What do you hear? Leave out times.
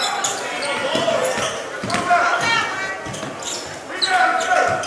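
Game sound in a gymnasium: a basketball bouncing on the hardwood floor in a run of sharp knocks, under a steady mix of players' and spectators' voices calling out.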